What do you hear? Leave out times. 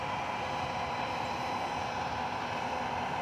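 Ghost Controls dual-gate opener's electric actuator arms running steadily with a motor whine as they swing a pair of 12-ft metal tube gates closed.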